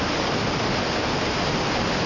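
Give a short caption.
Steady rushing wind noise on the microphone of a camera riding on an RC fixed-wing plane in flight, with a faint thin high tone above it.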